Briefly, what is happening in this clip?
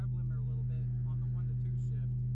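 Cammed Hemi V8 of a Ram truck idling, heard inside the cab as a steady low drone.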